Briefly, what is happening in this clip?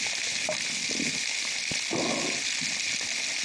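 Underwater ambience picked up by a camera in its housing: a steady crackling hiss, with scattered knocks and short thuds.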